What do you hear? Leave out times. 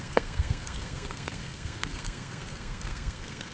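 Rain falling steadily, with many scattered faint raindrop ticks.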